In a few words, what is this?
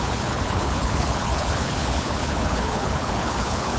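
wind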